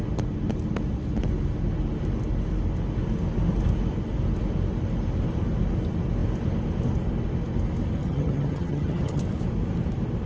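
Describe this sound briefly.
Steady low road and engine rumble of a car driving on a highway, heard from inside the cabin, with a few faint ticks here and there.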